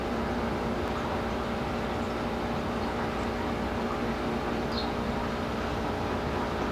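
Steady mechanical hum with several held tones over a low drone, unchanging throughout.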